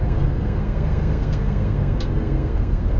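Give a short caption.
Refuse truck's diesel engine running steadily.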